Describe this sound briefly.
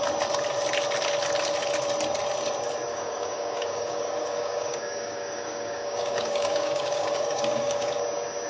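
Twin-shaft shredder running with a steady motor hum, its interlocking cutters crackling and crunching through plastic and silicone toys.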